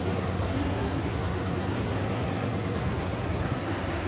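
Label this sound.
vibrating table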